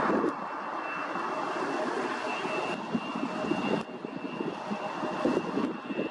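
Jet engines of a KLM Cityhopper Embraer regional jet running as it moves along the airfield, with a steady high fan whine, mixed with gusts of wind buffeting the microphone.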